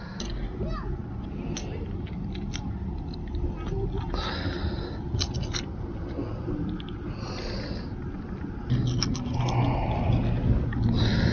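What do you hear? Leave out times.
Rustling and small clicks from handling a just-landed bass and fishing gear on a pond bank over a steady low rumble on the microphone.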